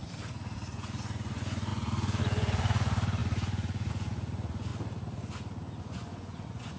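A small motorcycle rides past: its engine grows louder as it approaches, is loudest about two and a half seconds in, then fades away.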